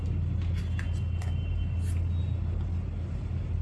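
A steady low background hum, with a few faint taps and slides in the first two seconds as a heart-shaped tarot card is picked up off a wooden table.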